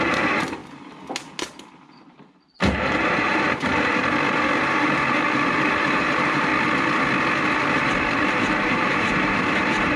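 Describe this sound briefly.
Zetor 25A's two-cylinder diesel engine being cranked by its electric starter with the fuel bleed screws loosened.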